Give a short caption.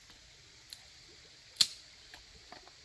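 Dry sticks and twigs being snapped by hand for firewood.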